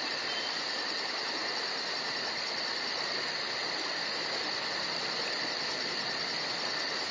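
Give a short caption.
Even steady hiss with two faint steady high whistles, like the noise of an old film transfer.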